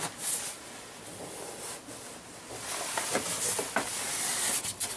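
Close rustling and rubbing with a scatter of small clicks; the sharpest clicks come about four and five seconds in.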